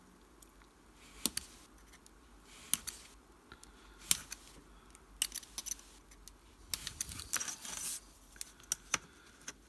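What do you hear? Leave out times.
Craft knife scoring and cutting a small door out of a thin white sheet against a steel rule on a cutting mat: scattered sharp clicks and light scrapes.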